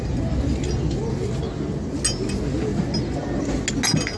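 Porcelain clinking against porcelain: a couple of light clinks about two seconds in and a louder cluster of clinks near the end, over a low murmur of voices.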